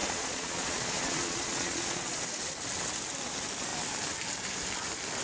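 Torrential monsoon rain pouring steadily, a loud, even hiss of heavy rain falling on the paved lane and parked cars.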